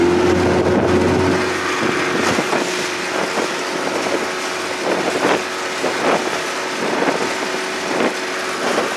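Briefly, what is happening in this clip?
Outboard motor on a small aluminum fishing boat running at speed.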